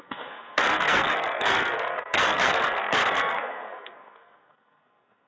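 Four handgun shots fired about 0.8 s apart, beginning just under a second in, each followed by an echoing tail; after the last the echo dies away over about a second and a half.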